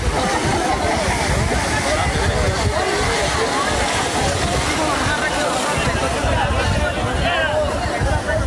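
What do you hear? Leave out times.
A large crowd, many voices shouting and talking over one another at once, with a constant rushing noise underneath.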